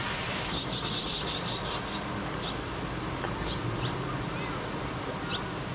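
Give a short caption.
Barn swallow fledglings calling: scattered short, high chirps.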